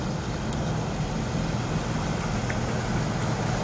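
A motor vehicle's engine idling steadily with a low, even hum; the sound drops out for an instant near the end.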